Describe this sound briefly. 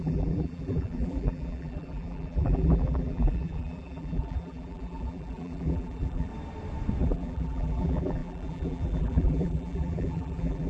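Renfe variable-gauge electric multiple unit (series 120/121 family) rolling past, a continuous low rumble from the wheels and running gear with uneven heavier surges.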